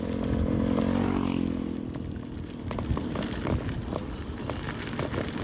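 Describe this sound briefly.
Rattling and wind noise from a bicycle ride over a rough concrete and gravel road, picked up by a phone mic.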